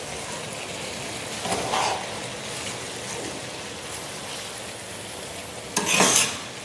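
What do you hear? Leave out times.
Roe deer liver, heart and sliced onion sizzling steadily in a frying pan, with a metal spatula stirring and scraping the pan a few times.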